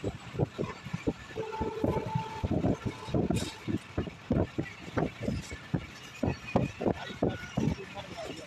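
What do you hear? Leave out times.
Passenger train coach running at speed, heard from its doorway: wheels clattering rapidly and unevenly over the rail joints over a steady rush of track noise.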